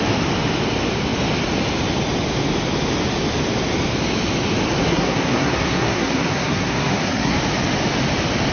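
Ambika River in flood, fast brown water churning against a bridge: a loud, steady rushing roar.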